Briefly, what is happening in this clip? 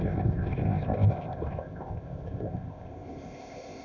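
Scuba diver breathing through a regulator underwater: a short hissing inhale through the demand valve.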